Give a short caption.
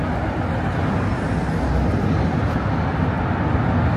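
Street traffic: road vehicles running past in a steady wash of noise.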